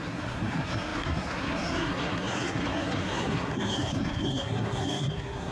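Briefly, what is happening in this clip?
Wind buffeting the microphone over the steady rush of water aboard a sailboat under way.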